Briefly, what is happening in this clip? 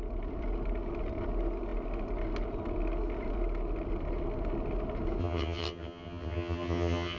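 Wind and road noise on a bicycle-mounted camera while riding: a loud, steady low rumble with a constant hum.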